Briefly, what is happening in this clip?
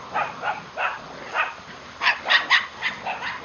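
Puppies yipping and barking in play.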